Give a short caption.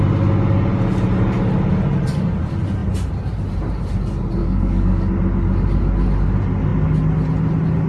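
Isuzu Erga Mio bus's 6HK1 inline-six turbo-diesel engine heard from the rear seats inside the cabin, working under load on an uphill climb. Its note rises and falls repeatedly over a deep, steady rumble.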